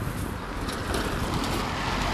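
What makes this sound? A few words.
traffic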